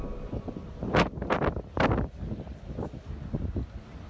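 Wind buffeting the microphone on an open ship deck: a steady low rumble with several sharp gusts in the first half.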